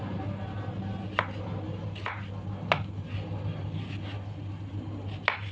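Kitchen knife cutting green tomatoes on a cutting board: four sharp knocks of the blade against the board at uneven intervals, the last near the end.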